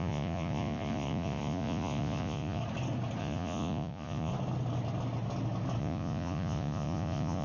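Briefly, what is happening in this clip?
1956 Chevrolet Bel Air drag car's engine idling loud and steady while the car creeps forward.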